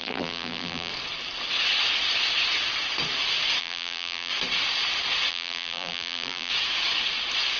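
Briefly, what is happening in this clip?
Bitter gourd, onion and tomato sizzling in hot oil in a steel wok, stirred with a perforated metal spatula that clinks against the pan now and then.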